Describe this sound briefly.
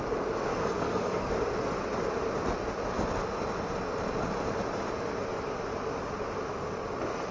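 BMW R1200RT motorcycle riding at steady road speed: its flat-twin boxer engine running evenly under wind rush.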